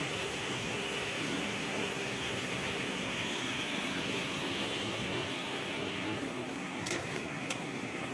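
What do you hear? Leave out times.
Steady rush of flowing river water.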